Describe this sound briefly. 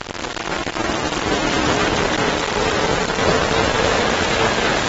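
Harsh, heavily distorted wall of noise at full loudness from many audio tracks stacked on top of each other, with faint held tones showing through now and then.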